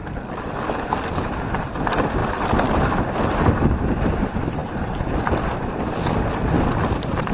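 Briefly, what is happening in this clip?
Wind rushing over a handlebar-mounted camera microphone as a mountain bike rides a rocky trail, mixed with the clatter of tyres and bike rattling over stones.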